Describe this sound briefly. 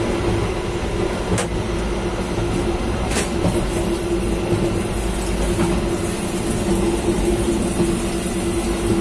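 Steady running noise inside a moving passenger train car: continuous rail rumble with a Panasonic ceiling exhaust fan running, holding one steady hum throughout.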